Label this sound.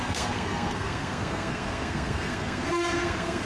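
horn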